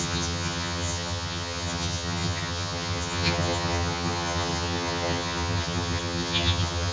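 Beetroot kebabs shallow-frying in hot oil in a nonstick pan, a steady sizzle, with a few light knocks from the wooden spoon and spatula as the kebabs are lifted out.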